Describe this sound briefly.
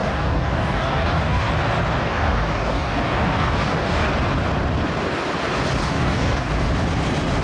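Freight train of autorack cars rolling steadily past, a continuous rumble of steel wheels on rail with some clickety-clack at the rail joints.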